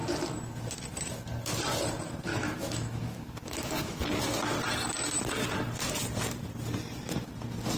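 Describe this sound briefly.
Handling noises from a chrome basin mixer tap and its fittings: irregular metallic clinks and rustling.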